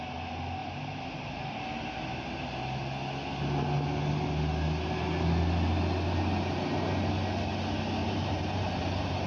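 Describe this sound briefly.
SA136-series diesel railcar pulling out of the station and accelerating away.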